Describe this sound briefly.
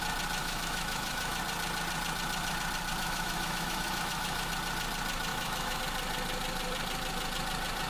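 Maruti Zen's carburetted petrol engine idling steadily at about 900 RPM while its idle mixture is being tuned.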